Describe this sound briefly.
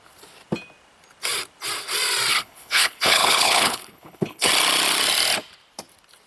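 Cordless drill driving screws into a plywood panel.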